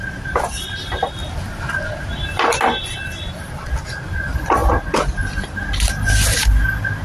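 A few sharp clicks and knocks, the loudest a quick pair about two and a half seconds in, over a faint steady high tone.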